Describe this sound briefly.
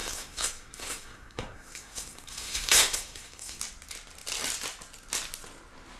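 Plastic wrapping on trading card boxes and packs crinkling and tearing as it is pulled open by hand, in repeated bursts with short pauses between.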